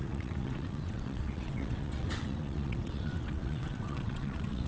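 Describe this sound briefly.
A group of cats eating rice from metal trays: scattered small clicks and chewing ticks over a steady low rumble, with a faint steady high-pitched whine.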